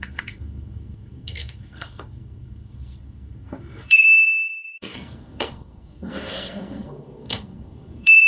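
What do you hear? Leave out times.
Small magnetic balls snapping together in scattered sharp, coin-like clicks, with a few brief rustling scrapes between them.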